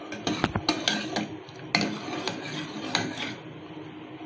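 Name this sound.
ladle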